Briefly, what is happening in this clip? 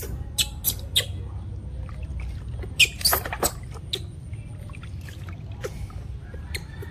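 Baby monkey giving short, sharp high squeaks while being bathed, with water splashing in a plastic basin. The squeaks come in bunches.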